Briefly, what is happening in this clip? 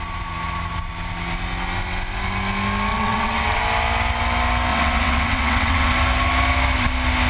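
Yamaha R6 sport bike's inline-four engine under way, its pitch rising and falling in long slow sweeps as the throttle is opened and eased, over a heavy rumble of wind on the microphone.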